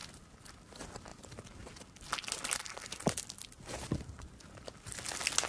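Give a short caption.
Fluffy slime with beads mixed in being squeezed and stretched by hand, giving dense crackling pops of trapped air.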